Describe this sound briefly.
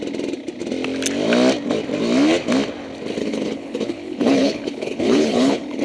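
Kawasaki KX250 two-stroke dirt bike engine revving up and down over and over as the throttle is worked.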